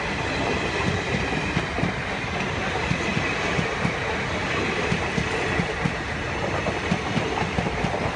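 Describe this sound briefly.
Passenger train coaches rolling past at speed: a steady rumble, with the wheels clattering over the rails.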